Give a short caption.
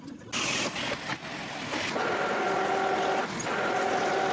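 Metal lathe turning a part in its chuck while the cutting tool takes a cut under coolant. It starts with quieter workshop noise.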